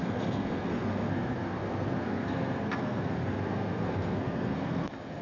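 Steady rush and low hum of the dry dock's air blowers, the dehumidifying system that keeps the air dry around the iron hull. A sharp click about four and a half seconds in, after which the noise is a little quieter.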